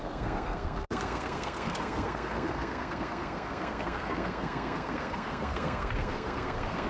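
Small, shallow stream flowing over rocks, a steady rush of water that cuts out for an instant about a second in.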